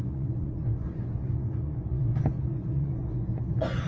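Steady low hum of a running vehicle, with a sharp click about two and a half seconds in and a short hissing rustle near the end.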